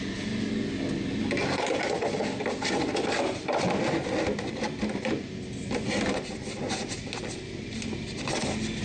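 A piece of cut plastic milk jug being pushed and worked into place against sheet-metal flashing and a coolant pan, with irregular plastic scraping and rustling and a sharper knock about three and a half seconds in.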